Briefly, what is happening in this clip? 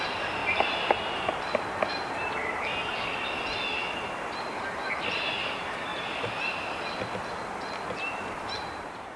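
Pileated woodpecker chipping at its nest cavity.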